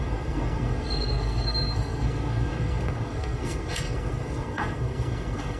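A 1967 Zippo lighter's insert sliding out of its metal case: a thin, high metal-on-metal squeal, then a few light metallic clicks and one sharp click about three-quarters of the way through, over a steady low hum.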